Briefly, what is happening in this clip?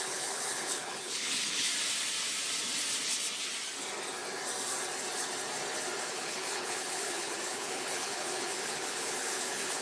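Silver-melting furnace flame running with a steady rushing hiss.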